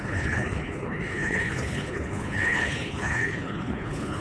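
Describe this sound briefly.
A crow cawing faintly in the distance: a string of short caws, about seven, some in quick pairs.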